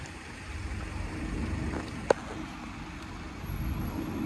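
Steady low rumble of road traffic, with one short sharp click about two seconds in.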